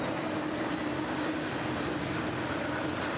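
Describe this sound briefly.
Intermodal freight train's well cars loaded with highway trailers rolling past at steady speed: a continuous, unchanging wheel-on-rail rumble and clatter with a steady low tone running under it.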